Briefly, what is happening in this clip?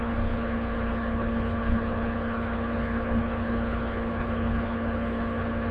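Steady electrical hum made of several fixed tones, the strongest one low, over a low rumble.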